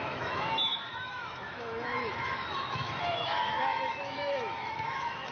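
Voices of players and spectators calling and chatting, echoing in a large indoor sports hall, with a short high whistle about half a second in.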